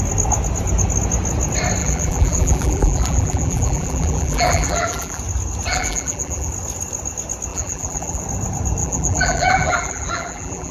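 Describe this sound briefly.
Crickets chirring steadily, with about four short, high calls from an animal scattered through.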